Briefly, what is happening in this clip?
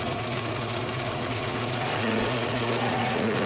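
An old metal lathe starts suddenly and runs with a steady hum, while a 9/16-inch drill bit in the tailstock bores into the spinning workpiece.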